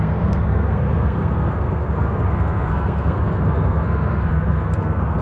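Gas mini bike's small engine running at a steady speed while riding, under a steady hiss of wind and road noise.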